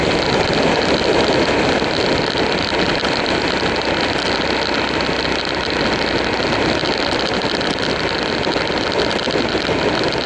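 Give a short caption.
Motorcycle engine running at road speed under a steady rush of wind and road noise.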